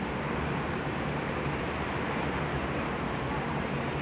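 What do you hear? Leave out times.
High-speed catamaran ferry running under way, its MTU diesel engines and KaMeWa waterjets giving a steady low hum over the hiss of its wash.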